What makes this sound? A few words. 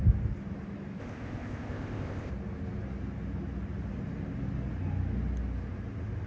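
rumble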